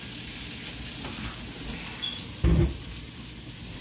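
Sliced onions sizzling in hot oil in a wok, a steady hiss just after they go in. About two and a half seconds in there is a single dull knock.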